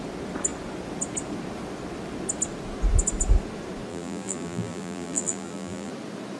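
Steady hiss of flowing river water, with scattered sharp high clicks, many in close pairs, and a short low thump about three seconds in.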